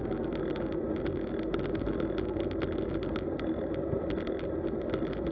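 Road bike riding at about 31 km/h in a group, heard through a bike-mounted action camera: steady rushing wind and tyre noise with frequent sharp ticks and rattles from road vibration.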